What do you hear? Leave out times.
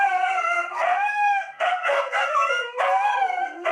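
A dog howling in long wavering cries, mixed with short barks and yips.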